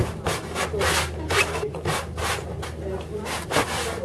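Paint being rubbed and scrubbed across a large canvas on an easel in quick repeated strokes, about three a second.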